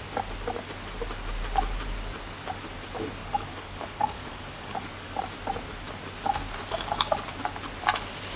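Abyssinian guinea pig eating from a ceramic food bowl: irregular small crunching clicks of chewing, with a brief rustle near the end.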